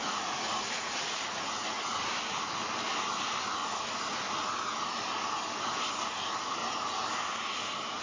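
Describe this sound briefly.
Vacuum cleaner running steadily with a dusting-brush nozzle sucking dust and hair off the parts of a vacuum motor's fan assembly. The rushing airflow shifts in tone now and then as the nozzle moves over the parts.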